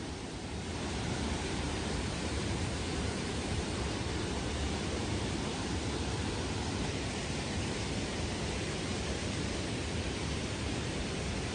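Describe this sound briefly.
Water pouring over a waterfall and through white-water rapids in a rocky mountain stream: a steady, loud rush.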